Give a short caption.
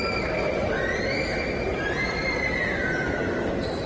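Hum of a large terminal hall.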